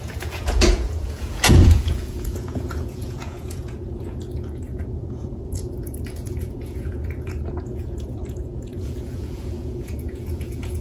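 A cat chewing raw duck feet, faint small wet clicks of its eating over a low steady hum. Two thumps about a half and one and a half seconds in, the second much louder.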